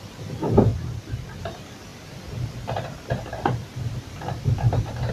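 Plastic pull-handle trim on a Renault Duster door panel knocking and clicking as it is pried and tugged to work its retaining clips loose. There is one sharp knock about a second in, then a run of irregular clicks and knocks from about three seconds on.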